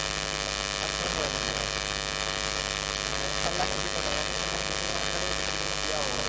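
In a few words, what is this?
electrical hum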